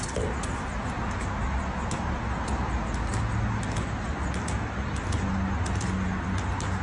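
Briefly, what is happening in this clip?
Football being juggled on the feet: light taps of the ball at uneven intervals over a steady low rumble.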